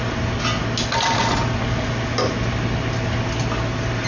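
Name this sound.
drone handling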